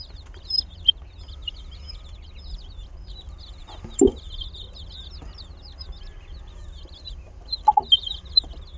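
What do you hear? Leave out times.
Many baby chicks peeping without a break, a dense high-pitched chorus of short cheeps. A handful of louder short sounds stand out.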